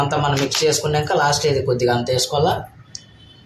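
A man talking for about three seconds, then a short near-quiet pause.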